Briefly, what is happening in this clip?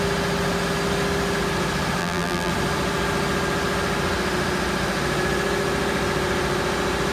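Cimtech CNC woodworking router running a job on a wooden sheet: a steady machine hum with several held tones, one of which drops out and returns.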